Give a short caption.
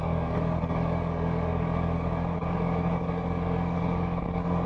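Yamaha X-Max 250 scooter's single-cylinder four-stroke engine running steadily at cruising speed on the open road.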